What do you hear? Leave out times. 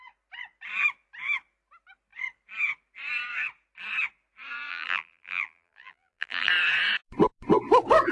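Primate calls.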